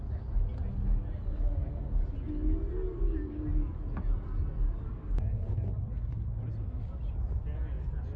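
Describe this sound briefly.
Indistinct talking and chatter of people close by, over a steady low rumble.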